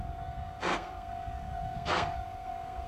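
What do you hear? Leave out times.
C56 steam locomotive pulling away and picking up speed.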